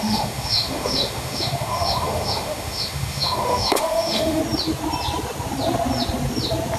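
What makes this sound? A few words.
bird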